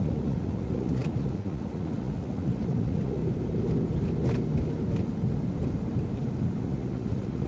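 Steady low rumble of a car being driven, heard from inside the cabin: engine and tyre noise. A faint click comes about four and a half seconds in.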